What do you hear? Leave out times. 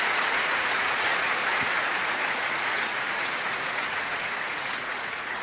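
Concert audience applauding, the applause slowly fading.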